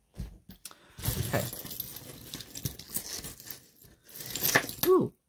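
Metal jewelry pieces jangling and clinking against each other as they are rummaged through by hand, with a louder jangle near the end.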